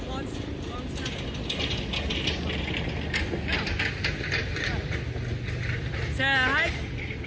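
A person's short, wavering, pitched vocal call, the loudest thing, near the end, over a steady low outdoor rumble.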